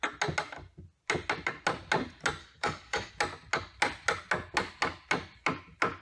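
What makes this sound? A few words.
hammer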